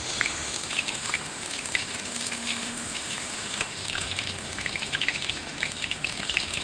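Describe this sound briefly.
A banana-leaf-wrapped block deep-frying in a wok of hot oil, sizzling with dense crackling pops.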